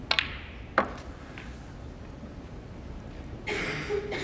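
Snooker balls clicking: the cue tip strikes the cue ball and it clicks against the brown a split second later, then a second knock comes about a second in. A brief rush of noise follows near the end.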